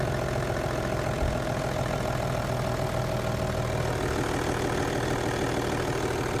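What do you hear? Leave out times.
Audi A4 B6's 2.5 TDI V6 diesel (engine code BFC) starting after a short beep.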